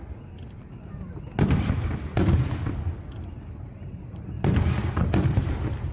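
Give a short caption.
Fireworks exploding.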